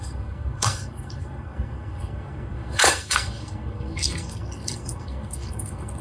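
A few sharp knocks of a wooden spatula against a stainless steel cooking bowl as mushrooms are stirred into soup, the loudest about three seconds in, followed by lighter ticks, over a low steady hum.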